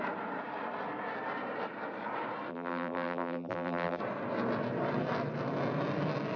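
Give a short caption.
Single-engine F-16 fighter jet flying overhead, its turbofan a loud continuous roar. The tone sweeps slowly up and down as the jet passes.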